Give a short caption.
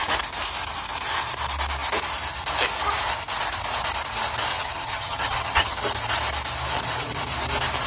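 Loud, steady static hiss with fine crackling running through it, strongest in the high treble.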